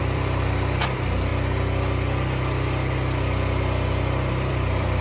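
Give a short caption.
Small engine of a trailer-mounted hydraulic log loader running steadily while the grapple works.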